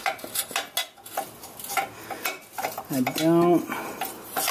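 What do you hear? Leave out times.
Metal wrench clinking and clanking against the oxygen sensor and exhaust parts in irregular sharp clicks.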